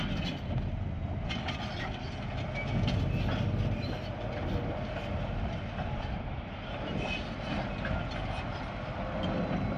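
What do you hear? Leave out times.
Caterpillar D9H bulldozer's diesel engine running hard, with its steel tracks clanking and knocking over broken rock.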